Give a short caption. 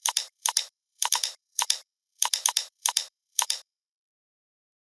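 Computer mouse and keyboard clicks in short groups of one to four, with dead silence between the groups.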